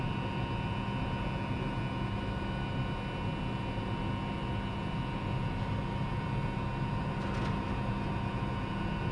W Cache La Poudre St, Colorado Springs, CO, USA - El Pomar Drone
Mechanical/electrical drones from outside a facilities building, between El Pomar Gym and Honnen Ice Rink on Colorado College campus. An employee checks what I am doing at the end